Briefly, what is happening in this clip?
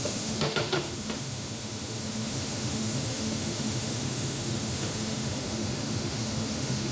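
Pork chow mein sizzling in a frying pan.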